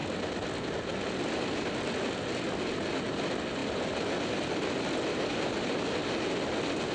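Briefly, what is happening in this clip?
Steady rush of wind over an action camera's microphone on a motorcycle moving at road speed, mixed with the motorcycle's engine running at a steady cruise.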